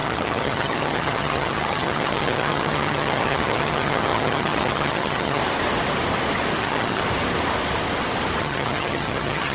Sound of the waves, Stream sound, Aircraft flying through
Zoom H2n MS+XY